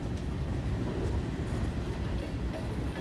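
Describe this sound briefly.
Freight cars rolling past, a steady rumble of steel wheels on rail.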